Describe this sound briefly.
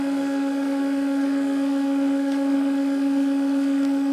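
150-ton hydraulic press's pump running with a steady hum.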